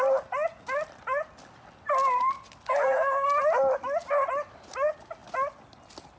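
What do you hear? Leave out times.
Beagles giving tongue on a rabbit trail.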